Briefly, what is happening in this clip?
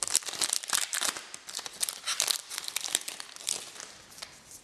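Foil wrapper of a Pokémon Burning Shadows booster pack crinkling and tearing as it is opened by hand.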